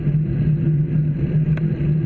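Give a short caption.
Steady low drone of travel noise from a vehicle moving along a street, picked up by a camera riding on it, holding one pitch throughout.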